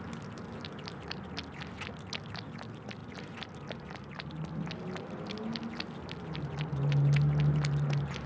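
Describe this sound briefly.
Close-up wet chewing and mouth smacking: a dense run of small rapid clicks.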